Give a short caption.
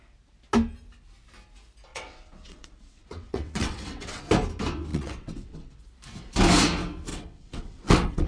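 Steel floor repair panel being fitted into a car's floor pan: irregular knocks, thuds and clanks of sheet metal against the body.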